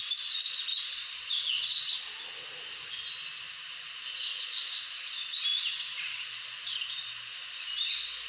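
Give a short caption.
Birds chirping and singing in short scattered phrases over a steady hiss.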